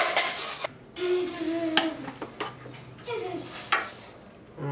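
Utensils scraping and clinking against dishes and pots as food is dished out, with a few brief voice sounds in between.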